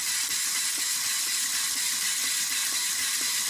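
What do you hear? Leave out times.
LEGO Mindstorms EV3 crawler robot walking: its motors and plastic gear train whir and clatter steadily.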